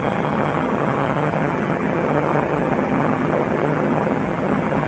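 Jet airliner's engines at takeoff power as it rolls down the runway and lifts off: a steady, even rushing noise.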